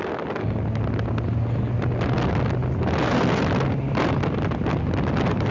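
Inside the cabin of an Acura Integra under way: its JDM B18C1 1.8-litre DOHC VTEC four-cylinder, fitted with an aftermarket intake and cat-back exhaust, runs under load, its note picking up about half a second in. Heavy wind buffets the microphone throughout, gusting hardest around the middle.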